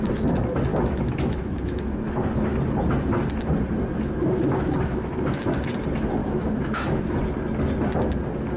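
A suburban passenger train running at speed, heard from inside the carriage: a steady rumble of wheels on rails with a low hum and scattered sharp clicks of the wheels over the track.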